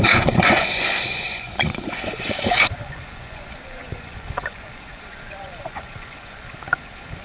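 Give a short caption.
A scuba diver breathing through a regulator underwater.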